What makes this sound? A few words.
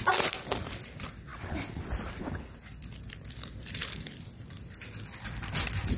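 CD case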